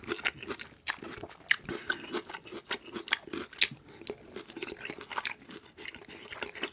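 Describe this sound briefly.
Close-miked chewing of egg noodles in gravy and green beans: a dense run of wet mouth smacks, sharp clicks and crunchy bites.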